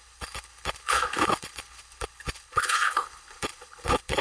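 A single sharp knock about a second in as the plastic liquid-glue bottle is set down on the scoring board, then a short rustle and scrape of card stock being pressed onto a small cardboard box, ending in a light click.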